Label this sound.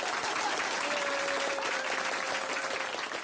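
crowd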